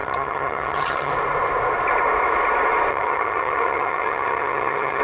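ER2 electric multiple unit approaching on the track: its running noise grows steadily louder as it nears.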